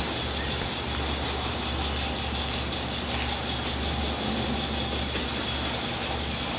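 Steady hiss with a low hum underneath, and no clear barks, yelps or growls.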